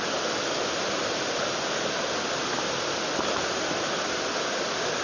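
Shallow river running over rocks: a steady rush of flowing water, with one faint click about three and a half seconds in.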